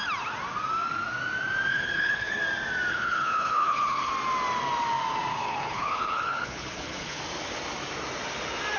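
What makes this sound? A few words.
siren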